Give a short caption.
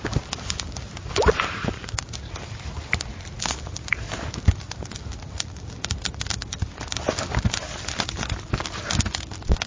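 Small open fire of dry twigs and branches crackling, with frequent sharp pops and snaps.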